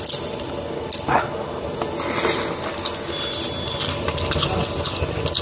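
Close-up chewing of a mouthful of beef and rice, with sharp wet clicks and smacks of the mouth, the loudest about half a second in and more of them in the second half.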